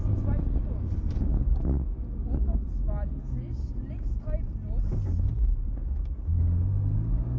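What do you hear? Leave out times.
BMW rally car's engine heard from inside the cabin at full stage pace, revs rising and falling with the bends.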